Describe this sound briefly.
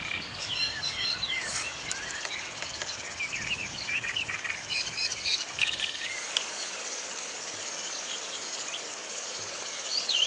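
Outdoor ambience of small songbirds chirping and singing over a steady high hiss of insects.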